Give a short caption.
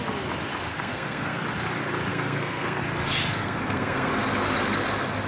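Road traffic passing close by: cars and a motorcycle driving past.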